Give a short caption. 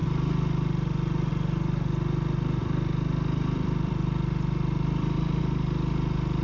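A vehicle's engine running steadily while under way, a constant low drone with no change in pace.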